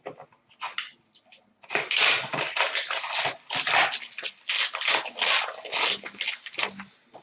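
Wrapper being torn and crinkled off a pack of hockey trading cards, an irregular crackling that runs from about one and a half seconds in until near the end, after a few faint clicks.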